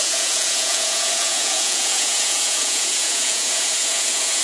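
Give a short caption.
Multi-purpose forage chopper driven by a small petrol engine, running steadily at speed with a continuous whir and a high whine while a long stalk is fed into its side chute and shredded.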